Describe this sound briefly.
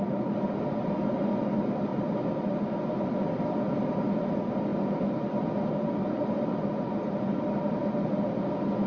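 Cabin noise of a Boeing 777-200 in cruise, heard inside the cabin at a window seat over the wing: a loud, even rush of jet engines and airflow with a few steady hum tones.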